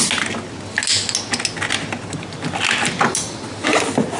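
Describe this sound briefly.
Sharp clicks of a nylon ratchet hose clamp being squeezed shut with pliers on a rubber fuel hose.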